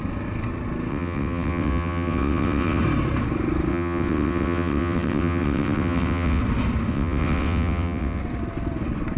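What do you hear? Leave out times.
Suzuki DR200's single-cylinder four-stroke engine running as the dirt bike is ridden over a rough dirt track.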